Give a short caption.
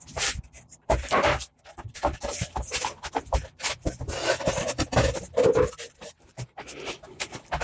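Wooden finger-jointed box panels being handled and fitted together in a clamping frame: irregular knocks, clicks and scraping of wood on wood and on the clamp parts.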